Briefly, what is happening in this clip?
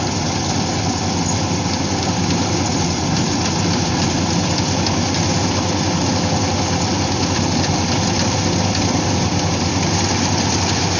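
Rice combine harvester running steadily while it cuts rice: a dense, even engine-and-machinery noise that grows a little louder as the machine comes closer.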